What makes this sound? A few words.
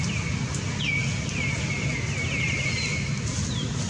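bird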